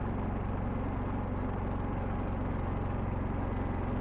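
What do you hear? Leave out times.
1974 John Deere 140 H3 garden tractor's single-cylinder Kohler engine running steadily at an even speed.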